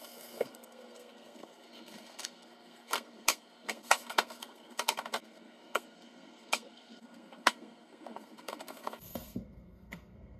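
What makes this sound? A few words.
foil pan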